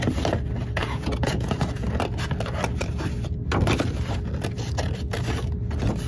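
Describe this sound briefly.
Scissors snipping through folded paper in many short, irregular cuts, working around a small circle to cut it out.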